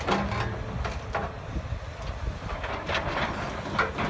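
Hydraulic excavators with demolition grapples working a pile of brick and metal debris: diesel engines running low, with scattered clanks and crunches of rubble, the sharpest about four seconds in. Wind buffets the microphone throughout.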